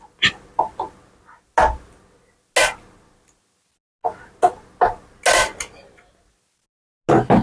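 Torque-limiting screwdriver set to 2 newton metres clicking as it slips at its set torque on steel scope-ring screws, about a dozen sharp clicks at irregular intervals, some in quick pairs. Each click is the sign that the screw has reached its set tightness.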